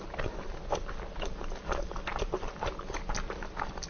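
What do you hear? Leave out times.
Close-up chewing with frequent irregular crunches: a person eating cheese dumplings and crisp radish kimchi.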